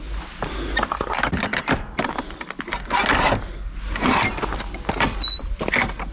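A wooden field gate's metal latch and fittings clinking and clanking as it is opened, walked through and swung shut, with footsteps on a stony chalk path.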